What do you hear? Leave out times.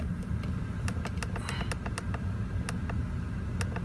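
Light, irregular clicks, about a dozen, from the buttons of a Snap-on Solus Legend scan tool being pressed to scroll down its menu, over a steady low hum.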